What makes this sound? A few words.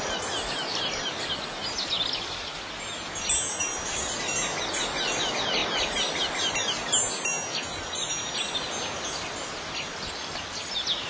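chimes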